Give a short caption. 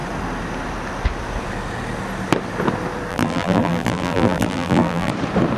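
Aerial fireworks display.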